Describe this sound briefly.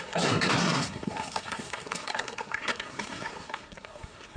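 Knife and hands working the hide off a cow carcass: irregular scraping and rubbing.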